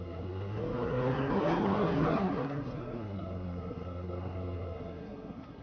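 Polaris XP UTV engine running as the machine drives through snow, with a steady low hum. It swells louder about one and a half seconds in, then settles back.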